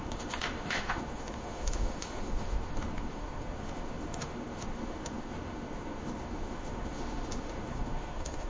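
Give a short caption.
Ingersoll CS lever padlock being taken apart by hand: scattered light metallic clicks and scrapes from the pick and the lock's parts.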